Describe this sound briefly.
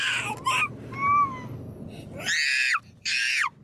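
A toddler screaming and crying in loud, high-pitched shrieks.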